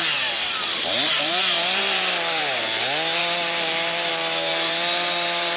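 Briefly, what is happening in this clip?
STIHL MS251 two-stroke chainsaw cutting through a dry dead log at full throttle.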